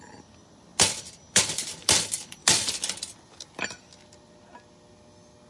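Four hard blows land on a Lasko box fan's plastic housing and grille, about half a second apart, each followed by a short crackle of breaking plastic. A lighter fifth hit comes about a second later.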